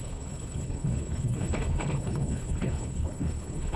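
Inside a moving type 120A passenger coach: the steady low rumble of the running gear, broken by several sharp, irregular clicks and knocks from the wheels and the coach.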